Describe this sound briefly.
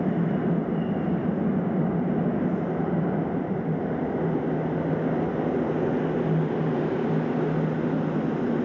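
Light rail car arriving in an underground station: a steady, loud rumble of wheels and running gear echoing in the tunnel.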